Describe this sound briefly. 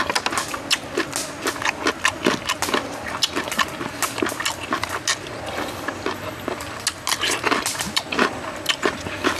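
Close-miked chewing and lip-smacking while eating grilled octopus.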